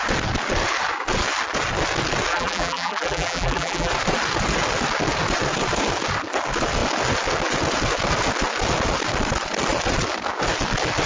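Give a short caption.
Vedikettu fireworks barrage: firecrackers going off in a rapid, continuous stream of overlapping bangs, like a machine gun, with no pause.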